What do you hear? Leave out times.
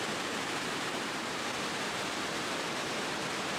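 Steady roar of Nairn Falls, a waterfall pouring through a rock gorge.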